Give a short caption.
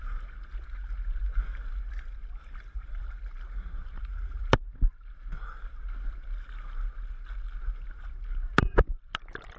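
Muddy water sloshing as a runner crawls through a shallow mud pit, over a steady low rumble.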